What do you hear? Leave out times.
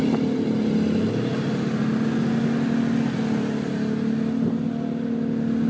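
An off-road vehicle's engine running and revving, its pitch wavering up and down.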